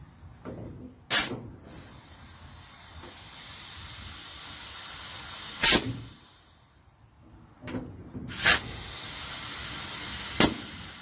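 Compressed air from an air compressor's hose and chuck hissing at a flat trailer tire's valve, with four short, loud blasts of air as the chuck goes on and comes off the valve and a steady hiss between them. The tire is not holding air.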